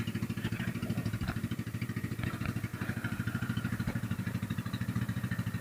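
Small engine of an outrigger boat running steadily, a rapid even putter with no change in speed.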